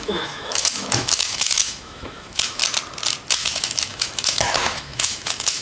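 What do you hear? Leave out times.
QiYi Thunderclap v1 3x3 speedcube being turned one-handed: quick runs of plastic clicking and clacking as the layers snap round, broken by a few short pauses.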